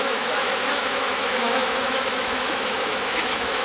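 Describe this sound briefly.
Honey bee swarm buzzing in a steady, dense hum.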